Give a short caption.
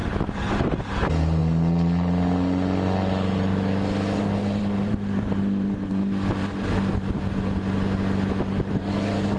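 Straight-piped Volkswagen Golf Mk6 GTD's four-cylinder diesel accelerating through the gears.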